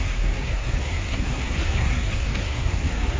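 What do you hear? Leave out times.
Heavy rain falling steadily: a constant hiss and patter.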